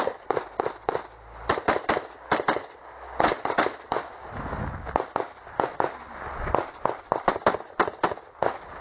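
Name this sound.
pistol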